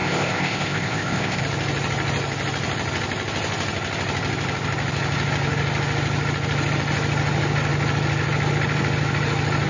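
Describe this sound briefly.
Log bandsaw mill running steadily, a continuous low mechanical drone.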